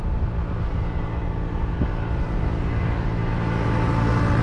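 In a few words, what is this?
vehicle engine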